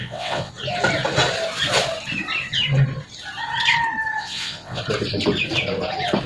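Chickens clucking in short pitched calls, with one longer call about three and a half seconds in. Over them come short clicks of someone eating rice by hand from a metal plate, the sharpest right at the start.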